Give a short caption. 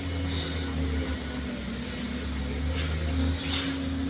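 Motor grader's diesel engine running steadily as the machine levels and dresses the soil of a road bed, with a few short clicks over the engine hum.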